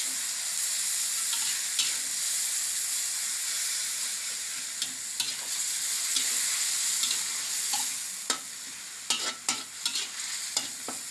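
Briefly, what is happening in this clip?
Pork stir-frying in a metal wok, sizzling steadily as a splash of added water cooks off, while a metal spatula scrapes and taps against the wok.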